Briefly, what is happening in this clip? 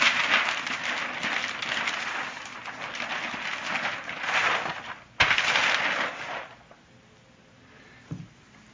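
Woven carbon fibre cloth and its wrapping being handled and unrolled. There are a few short rustles.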